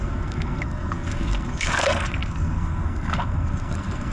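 Water splashing as a released largemouth bass kicks free of the hand and swims off: one louder splash about two seconds in and a smaller one a little later, with small drips and trickles over a steady low rumble.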